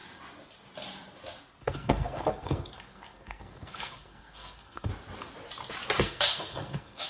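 Beagles' paws and claws tapping, knocking and scraping on a tabletop, a few sharp knocks among them, loudest in a cluster about six seconds in.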